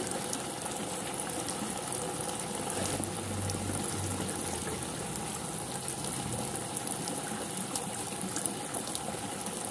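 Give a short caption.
Steady rain.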